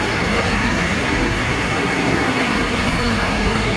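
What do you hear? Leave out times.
Steady machine noise from a short-path molecular distillation plant's motors and pumps running: a continuous whirring hum with a few steady whines.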